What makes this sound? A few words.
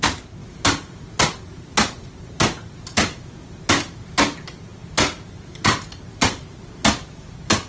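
paper balloon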